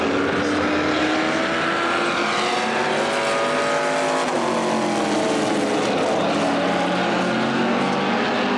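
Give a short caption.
Several demo race cars' engines running hard around an oval track, their pitch rising and falling over and over as they accelerate and lift for the turns. The engine sound is loud and continuous.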